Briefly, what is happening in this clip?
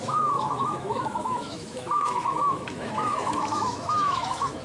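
Several zebra doves (perkutut) cooing at once, their repeated soft, trilling coo phrases overlapping almost without a pause.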